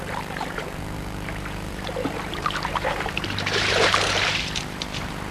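A hooked grilse thrashing and splashing at the water's surface: small scattered splashes, then one big splash lasting about a second around four seconds in.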